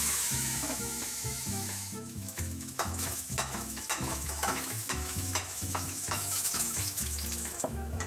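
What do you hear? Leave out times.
Chopped bacon frying in a hot, dry stainless steel pan.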